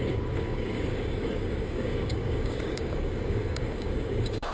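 Steady low rumble of a car's engine and cabin, heard from inside the car, with a few faint clicks. It cuts off abruptly near the end.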